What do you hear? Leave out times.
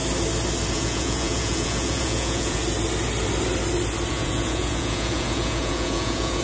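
CNC notching lathe running with a steady machine hum and drone, without distinct cutting knocks.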